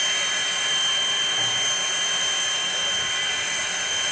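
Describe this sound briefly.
Canadian National 2-6-0 steam locomotive No. 89 standing with a steady hiss of escaping steam, with thin high whining tones running through it.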